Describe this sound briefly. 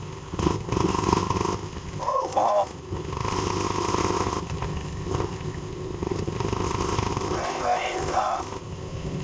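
Pit bike's small single-cylinder engine being ridden, the revs rising and falling with the throttle and briefly dropping off several times.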